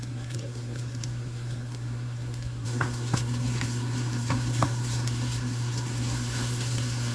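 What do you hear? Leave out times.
Diced ham and vegetables sizzling in a nonstick wok while a wooden spatula stirs and scrapes them, with frequent light taps of utensils on the pan.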